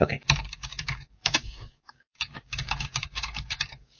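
Typing on a computer keyboard: two quick runs of keystrokes with a short pause between them, about halfway through.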